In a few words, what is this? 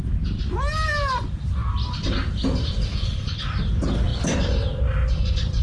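kitten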